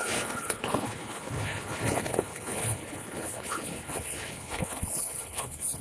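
Footsteps and rustling as someone walks through garden grass, under a steady high-pitched hiss. A thin whistle lasting about a second comes near the start, and a couple of soft clicks follow.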